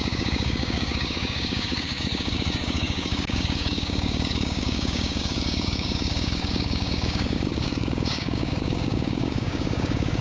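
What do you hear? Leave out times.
Large sawmill circular saw blade ripping through mahogany logs: a steady high whine over a continuous low rumble.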